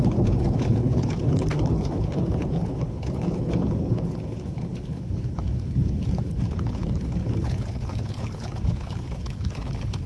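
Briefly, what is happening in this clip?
Rain drumming on a Jeep's roof and windows, heard from inside as scattered sharp ticks.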